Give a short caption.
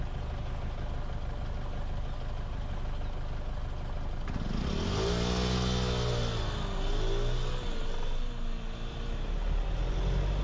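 Vehicle traffic with steady engine and road rumble.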